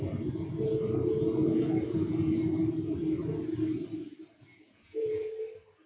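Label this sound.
rumble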